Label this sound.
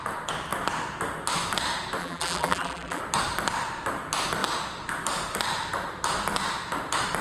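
table tennis ball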